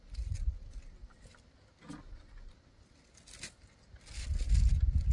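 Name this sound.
wind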